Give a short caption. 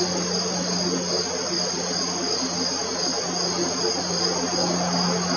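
Steady, high-pitched chorus of insects trilling without a break. A faint low hum comes and goes underneath.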